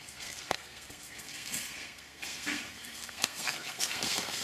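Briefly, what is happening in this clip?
Dogs moving about and panting close by.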